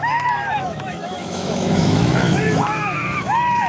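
Racing dirt bike engines revving hard, their pitch repeatedly climbing, holding and dropping with throttle changes and gear shifts, with a louder, rougher rush near the middle as a bike passes close.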